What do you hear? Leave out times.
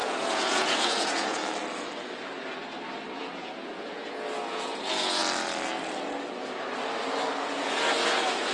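NASCAR K&N Pro Series stock cars' V8 engines racing on a short oval.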